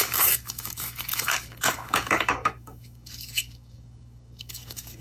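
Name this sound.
plastic wrapper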